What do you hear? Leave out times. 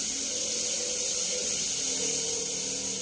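Garlic and onion sizzling in hot oil in a cooking pot as they are sautéed and stirred with a wooden spatula, a steady hiss, with a faint steady hum underneath.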